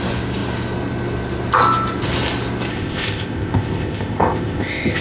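Wooden spoon stirring almond flour into batter in a stainless steel mixing bowl: faint scraping, with a sharp knock against the bowl nearly two seconds in that rings briefly, a second knock a little past four seconds, and a few lighter taps.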